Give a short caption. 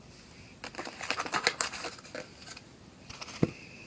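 Paper rustling and light clicks as small modelling-clay pieces are handled and set down on a paper sheet, coming in short clusters.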